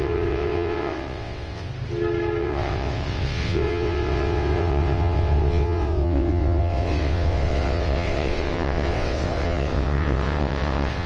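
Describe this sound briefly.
Amtrak P32AC-DM diesel locomotive sounding its multi-tone horn.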